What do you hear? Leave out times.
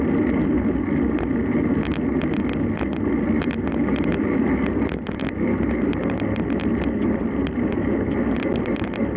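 Bicycle being ridden in a race: a steady rumble of tyres and wind, broken by frequent sharp rattles and clicks.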